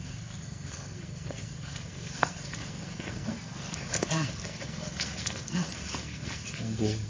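Macaques on dry leaf litter: faint scattered short squeaks and rustles, the sharpest about two and a half and four and a half seconds in, over a steady low hum.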